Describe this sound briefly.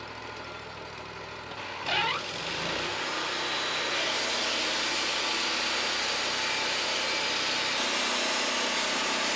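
Wood-Mizer LT40 portable band sawmill's Kohler engine running steadily.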